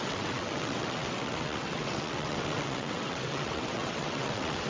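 Steady, even hiss with nothing else standing out: the background noise of the recording.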